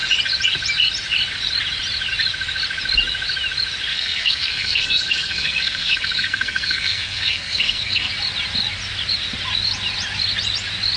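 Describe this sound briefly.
Bushveld evening chorus: many birds chirping and calling.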